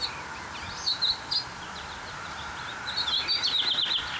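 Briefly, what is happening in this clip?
Songbirds chirping.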